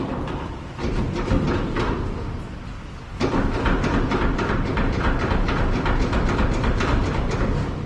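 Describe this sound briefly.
Stainless steel tray being handled and fitted onto a truck's frame brackets: metal knocks and clanks.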